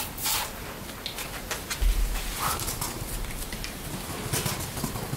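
A trigger spray bottle squirting twice, about half a second apart, near the start, then faint scattered clicks and soft handling sounds.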